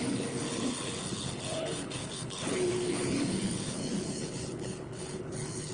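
Tattoo machine running steadily, its needle working ink into the skin of a forearm, with a few short dips in level.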